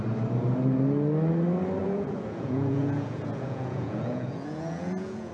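Historic racing cars' engines accelerating hard. The engine note climbs in pitch, drops back about halfway through, then climbs again.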